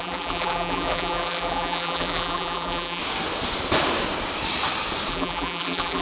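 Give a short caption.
Factory-floor din from a line of Fanuc industrial robots running a dry cycle without parts.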